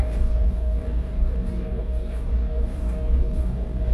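Cabin noise of an Embraer 175 airliner taxiing: a steady low rumble of the aircraft rolling along the taxiway, with a steady whine from its CF34 turbofan engines at taxi power.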